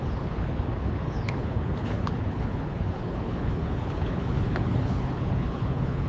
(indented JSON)
{
  "title": "Hean Park, Da’an Dist., Taipei City - Raindrop",
  "date": "2015-07-30 16:31:00",
  "description": "In the woods, Raindrop, After the thunderstorm, Bird calls, Traffic Sound\nZoom H2n MS+XY",
  "latitude": "25.03",
  "longitude": "121.54",
  "altitude": "17",
  "timezone": "Asia/Taipei"
}